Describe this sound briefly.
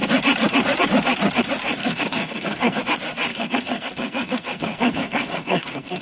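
A small manual saw cutting through a fallen tree trunk with quick back-and-forth strokes.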